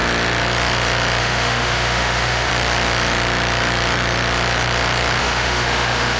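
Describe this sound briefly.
Predator 212cc single-cylinder four-stroke engine running loud and steady while driving the canoe's propeller shaft under way.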